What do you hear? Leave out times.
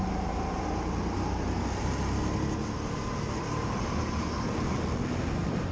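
Rental go-kart heard from on board while lapping at speed, its drive note rising and falling in pitch through the corners, with a low rumble from the chassis and track.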